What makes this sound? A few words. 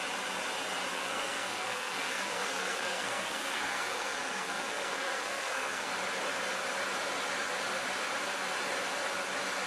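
hot air station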